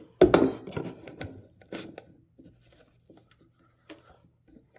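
Removable bowl and paddle of a Cuisinart ICE-100 compressor ice cream maker being fitted into the machine's well. There is a loud metal clatter about half a second in, another knock near two seconds, then lighter clicks and scrapes.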